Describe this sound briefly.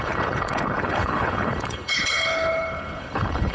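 Wind buffeting the microphone and road noise from a moving motorcycle.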